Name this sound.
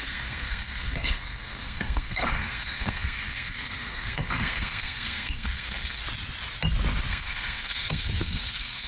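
mattock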